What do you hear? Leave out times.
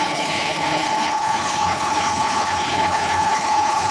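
Miller Pro150 PTO stump grinder's Revolution cutter wheel spinning and chewing into a stump, with the tractor engine running under load. A high whine sags and wavers as the wheel bites.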